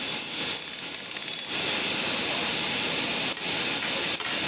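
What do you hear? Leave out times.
Steady loud hiss of laser welding machinery running, with a few short sharp clicks scattered through it.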